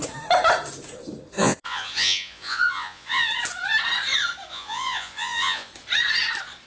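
Small dachshund puppy barking in a quick run of short, high-pitched yaps, about two or three a second, starting about one and a half seconds in.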